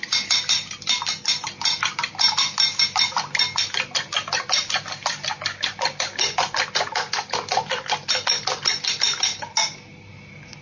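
Metal fork beating raw eggs in a ceramic bowl: a fast, even clatter of the fork tapping against the bowl, about seven strokes a second. It stops about nine and a half seconds in.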